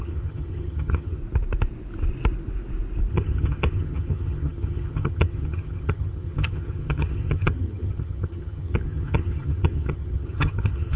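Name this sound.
horse hoofbeats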